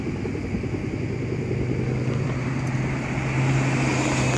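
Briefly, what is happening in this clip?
A motor running with a steady low hum.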